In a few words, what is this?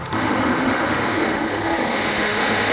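machine noise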